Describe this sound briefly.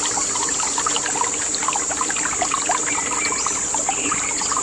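Forest ambience: a steady high-pitched insect drone over a constant fine crackle of small ticks, with a faint low steady hum underneath.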